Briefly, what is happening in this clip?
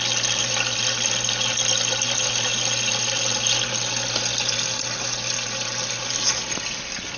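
Water trickling and splashing steadily in a paludarium's water feature, over a low steady hum from its pump, with a few sharp light clicks.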